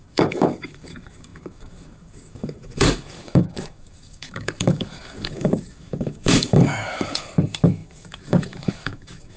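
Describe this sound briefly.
Plastic filter-housing clips snapping onto the white plastic filter housings of a reverse osmosis unit, with the housings knocking on a wooden tabletop. There are about ten irregular sharp clicks and knocks.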